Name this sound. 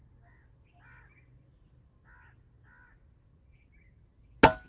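airgun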